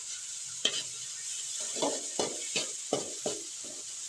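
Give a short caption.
Spice paste sizzling in hot oil in a stainless steel wok while it is sautéed until fragrant.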